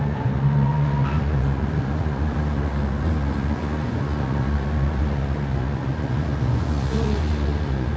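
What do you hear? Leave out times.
Tatra T3 tram heard from inside while running: a steady low hum and rolling rail noise.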